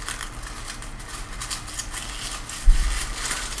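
A sheet of coffee-stained, dried paper being crumpled into a ball by hand: a run of irregular crinkles and crackles, with one low thump about three seconds in.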